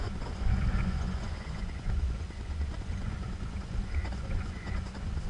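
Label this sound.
wind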